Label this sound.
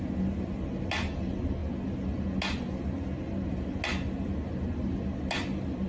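metronome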